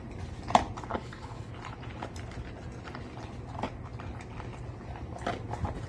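Large dog eating dry dog food and chicken from a glass bowl: irregular crunching and clicking as it chews and its muzzle works in the bowl, with one sharper click about half a second in.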